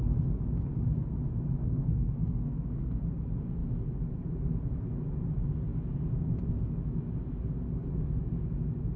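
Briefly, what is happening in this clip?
Car driving along a road: a steady low rumble of engine and tyre noise.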